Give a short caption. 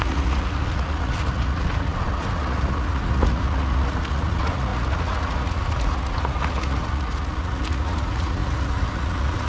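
2016 Dodge Grand Caravan's 3.6-litre V6 running, a steady low rumble with a few faint clicks.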